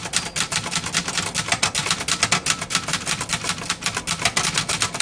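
Brother 200 mechanical typewriter being typed on: a quick, even run of type-bar strikes on the platen, about six a second.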